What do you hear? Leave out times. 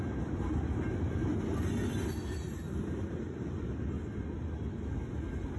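Freight train cars rolling past close by: a loud, steady rumble of steel wheels on rail, with a click now and then as wheels cross rail joints.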